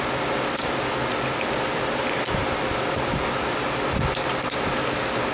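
Small screwdriver working tiny screws out of a plastic Photon keychain light: a few light, sharp clicks of the tool against the housing, with a quick cluster of them about four and a half seconds in, over a steady background hiss.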